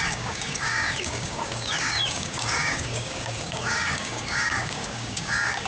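Crows cawing over and over, about ten harsh caws spaced half a second to a second apart. A low hum runs beneath them.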